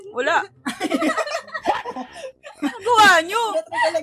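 Young people's voices giggling and laughing with snatches of talk, loudest in a high-pitched burst of laughter about three seconds in.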